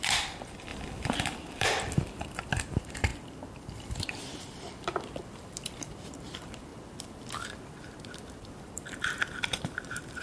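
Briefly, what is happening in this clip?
Cooked lobster claw shells cracked and pulled apart by hand.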